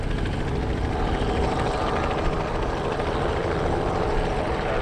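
Robinson R44 helicopter hovering low, its piston engine and two-blade main rotor running steadily with a fast, even rotor beat.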